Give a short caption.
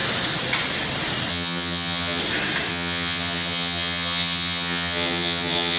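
Overlay welding machine laying chromium carbide cladding onto steel wear plate: a steady hiss from the welding arcs.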